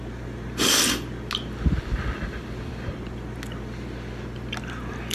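A person eating spicy noodles: soft wet chewing and mouth noises, with a short loud intake of air about a second in and noodles slurped in near the end.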